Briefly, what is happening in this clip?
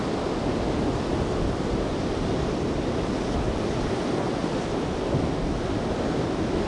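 Steady rush of wind-driven surf and breaking waves.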